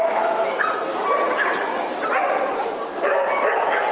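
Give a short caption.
Small papillon dogs barking repeatedly, in short high calls, over a steady din of crowd chatter in a large hall.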